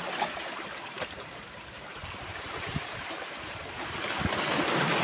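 Small sea waves washing and splashing against shoreline rocks, swelling louder in the second half. A few brief low bumps of wind on the microphone come before that.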